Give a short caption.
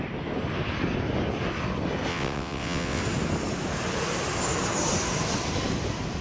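United Boeing 737-800's CFM56-7B turbofan engines passing low overhead on landing approach. The jet noise swells.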